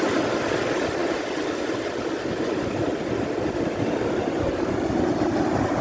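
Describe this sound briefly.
Sea surf breaking and washing up a sandy beach: a steady, continuous rush of waves.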